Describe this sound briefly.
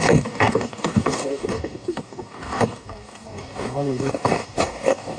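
Snow shovels knocking and clattering as they are set onto and fastened to a snowmobile's rear tunnel rack: a few sharp knocks.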